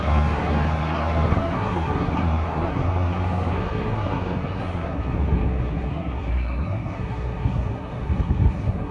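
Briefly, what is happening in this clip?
City traffic.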